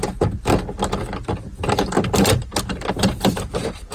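Irregular light clicks and taps of a hand nut driver with a 7 mm socket backing a bolt out of the dashboard beneath the raised dash pad.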